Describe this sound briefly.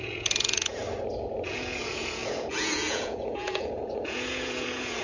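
Electric motors and gearboxes of a Huina 1550 RC excavator whirring as it slews and moves its boom and arm.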